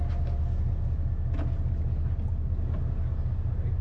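Fishing boat's engines running with a steady low drone, with a couple of faint knocks on deck.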